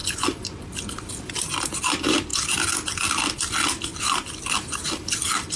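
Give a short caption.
Crushed ice being bitten and chewed close to the microphone.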